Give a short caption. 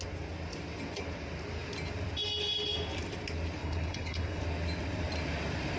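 Scattered light clicks and jingling of enamelled copper winding wire as it is handled and pressed into a motor stator's slots.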